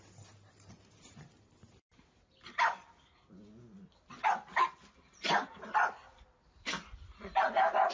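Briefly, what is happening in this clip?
A pug barking in play at another dog.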